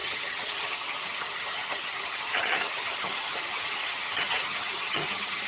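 Vegetables and pineapple pieces sizzling in a frying pan while a wooden spatula stirs them, with a quick cluster of about three knocks near the middle and two single sharper knocks later, as the spatula hits the pan.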